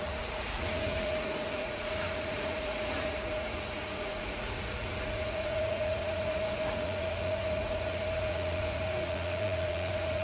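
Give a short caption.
Vacuum cleaner running steadily.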